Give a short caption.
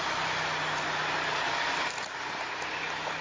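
Heavy construction machine's diesel engine running as it travels along a dusty road.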